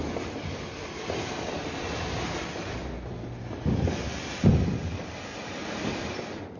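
A ground fountain firecracker (flower pot) hissing steadily as it sprays sparks. A couple of dull thumps come about three and a half to four and a half seconds in, and the hiss dies down near the end.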